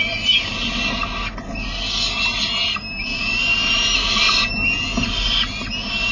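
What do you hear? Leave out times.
Peregrine falcon nestlings begging for food with repeated high-pitched calls, some long and harsh.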